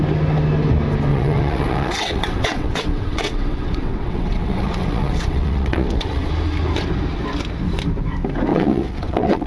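Sound picked up by a microphone taped to the front subframe under the bonnet of a 2018 Nissan Leaf: a steady low hum with irregular sharp knocks and scrapes.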